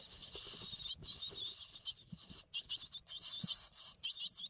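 A brood of great tit nestlings begging for food: a loud, dense chorus of high, thin calls, broken by brief pauses every second or so.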